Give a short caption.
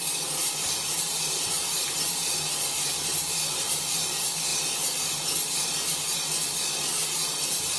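Steady rasping hiss of coffee beans tumbling in the rotating stainless drum of a Kaldi Mini roaster over a gas burner, with a faint steady hum underneath.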